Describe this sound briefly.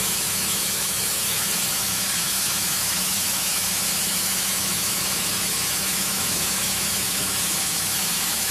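Hammer-mill grain grinder running under load, its hammers spinning at about 3000 rpm as they grind maize kernels. It makes a loud, steady hissing rush over a low motor hum.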